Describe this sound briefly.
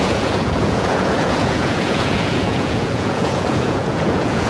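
Wind noise on the microphone mixed with the rush of sea water along the hull of a sailing yacht under sail in about 16 knots of wind, steady.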